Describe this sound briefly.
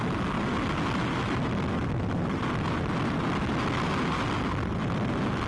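Loud, steady roar of freefall wind across a skydiving camera's microphone.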